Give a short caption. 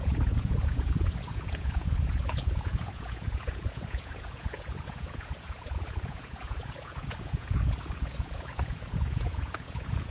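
Steady rain against a window, a dense hiss full of small drop ticks.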